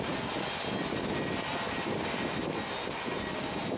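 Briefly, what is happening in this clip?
Indistinct voices of people talking in conversation, with a little wind on the microphone.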